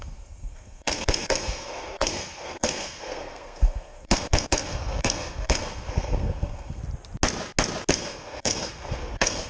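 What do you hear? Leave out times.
Close gunshots from the shooter's own guns.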